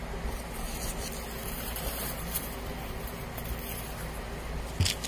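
Electric fan running steadily with a low hum. Near the end there is a single knock followed by a few short crackling clicks.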